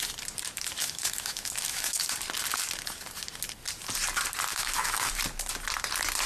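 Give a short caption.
Crinkling plastic packaging as sticky-note pads in clear plastic sleeves are unpacked and handled.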